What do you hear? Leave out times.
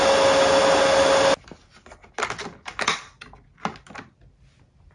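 Dreame H11-series wet-dry vacuum running its self-cleaning cycle in the base.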